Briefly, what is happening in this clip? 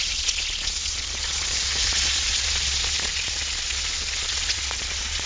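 Hamburger steak patties sizzling in butter on a cast-iron griddle over a steady low rumble.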